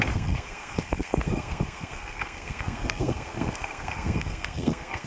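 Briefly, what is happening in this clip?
Gravel bike riding over a rough dirt track: wind buffeting the microphone and tyres rumbling, with irregular knocks and rattles as the bike goes over bumps.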